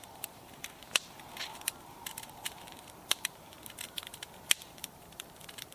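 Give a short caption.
Wood fire burning, crackling with frequent sharp pops over a steady hiss.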